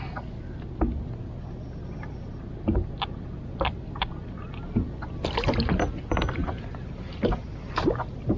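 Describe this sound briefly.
Scattered clicks and knocks of hands handling fishing gear on a fishing kayak, with low water and boat noise underneath.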